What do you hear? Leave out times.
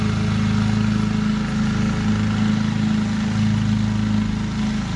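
Honda HRC216 commercial push mower's single-cylinder four-stroke engine running steadily while mowing grass.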